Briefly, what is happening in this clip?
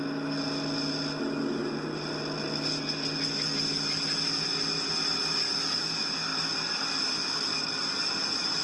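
A steady, dense drone of many held tones over a hiss, with the strongest tone high up.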